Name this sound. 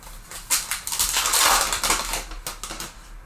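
card pack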